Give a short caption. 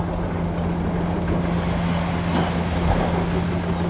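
Diesel engine of a long-reach demolition excavator running steadily with a constant low drone, with a few faint knocks of breaking concrete.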